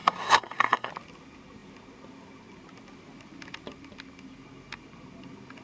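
Handling noise on the camera's microphone: a burst of scraping and clicking in the first second, then only faint scattered ticks.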